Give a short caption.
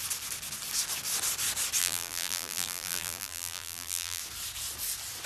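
Plastic-gloved hand rubbing wood stain into bare timber in quick back-and-forth strokes: a continuous hissing rub of glove on wood.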